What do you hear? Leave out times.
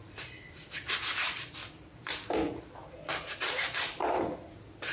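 Knife cutting through brinjal (eggplant) held in the hand, with soft, irregular slicing scrapes and small clicks, and the occasional knock of a cut piece landing in a steel plate.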